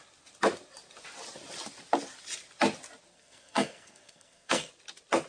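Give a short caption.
Repeated chopping.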